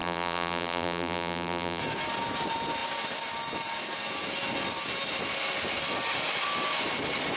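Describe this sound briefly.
Tracked lifeboat launch tractor's engine running steadily as it tows an inflatable lifeboat on its trailer, with a steady high tone over the engine noise.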